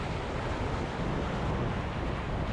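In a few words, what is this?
wind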